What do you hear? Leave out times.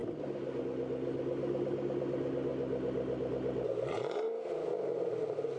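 2010 Shelby GT500's supercharged V8 idling through its exhaust.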